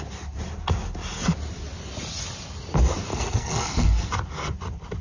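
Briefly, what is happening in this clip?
Hands fitting the plastic cabin air filter cover under an Audi's dashboard: plastic rubbing and scraping, with scattered clicks and knocks as the cover's clips are pushed into place.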